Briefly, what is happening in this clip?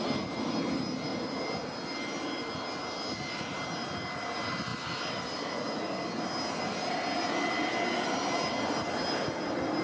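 Lockheed Super Constellation's four Wright R-3350 turbo-compound radial piston engines running as the airliner flies its final approach, gear down.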